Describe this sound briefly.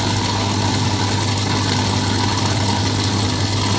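Aquarium pump running with a steady low hum under a continuous hiss of moving water and bubbles.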